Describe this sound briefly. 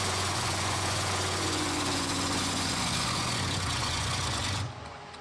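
V8 engine of a David Brown 1210 tractor running loud at high, steady revs while pulling a weight-transfer sled.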